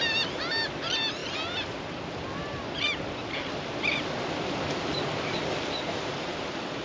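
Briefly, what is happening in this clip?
Ocean waves washing steadily onto a rocky shore.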